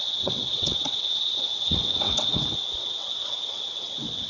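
Steady high-pitched chirring of crickets, with a handful of soft knocks and taps as a plastic container and a metal box grater are handled over a cooking pot.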